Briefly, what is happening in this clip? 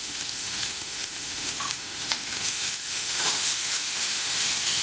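Freshly added chopped onions sizzling in hot oil in a stainless steel kadai, with a spoon clicking and scraping against the pan as they are stirred.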